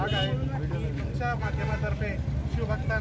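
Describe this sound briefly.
Men's voices talking close by over a steady low rumble of road traffic.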